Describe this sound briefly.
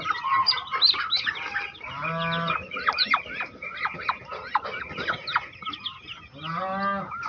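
Newly hatched Muscovy ducklings peep continuously as they are taken from the nest. An adult bird gives about five louder, harsh calls in between.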